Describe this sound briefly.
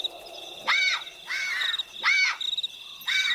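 Bat-eared foxes calling: a rapid series of short, high calls that rise and fall, coming in pairs and clusters. Crickets trill steadily beneath them.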